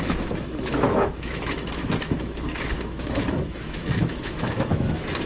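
Busy open-air street-market ambience: a steady bustle of indistinct voices, footsteps and frequent small clatters and knocks, with no single sound standing out.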